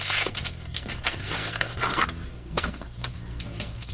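Packaging being handled: a cardboard box opened and the foil wrapper of a chocolate surprise egg crinkling and tearing as it is peeled off, in irregular rustles and crackles.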